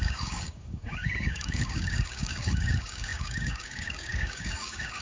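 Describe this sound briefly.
Spinning fishing reel being cranked, its gears whirring in spells with short pauses, over a low rumble of handling on the microphone.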